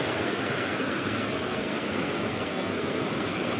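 Fast-flowing canal water rushing and churning, a steady even rush of turbulent water.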